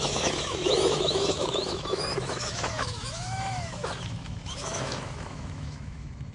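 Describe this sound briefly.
1/18-scale LaTrax Teton electric RC monster truck driving hard over loose dirt on only two wheels: motor whine rising and falling with the throttle over the crunch and scrabble of dirt and gravel.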